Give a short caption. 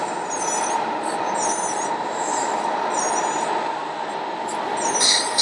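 Radio-controlled Liebherr wheel loader model working, with the steady whine of its electric motors and gearing and repeated short high squeaks.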